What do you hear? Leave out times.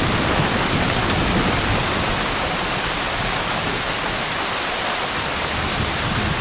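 Steady rain falling.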